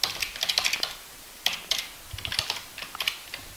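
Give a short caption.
Computer keyboard typing: a run of faint, unevenly spaced keystrokes.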